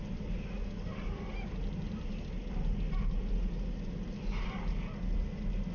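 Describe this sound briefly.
Microwave-convection oven running during baking: a steady low electrical hum.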